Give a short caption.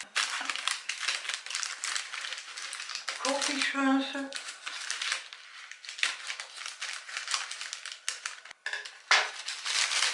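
Brown kraft-paper gift bag crinkling and rustling again and again as hands unwrap it and dig inside.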